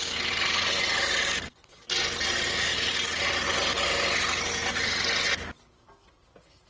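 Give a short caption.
Scroll saw with a fine number 3 reverse-tooth blade cutting 1/4-inch cherry: a steady rasping of the blade through the wood over the motor's hum.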